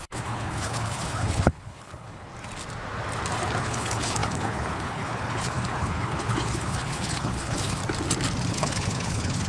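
A sharp knock a little under two seconds in. After it comes a steady low background rumble that builds over the next couple of seconds and then holds, like distant road traffic.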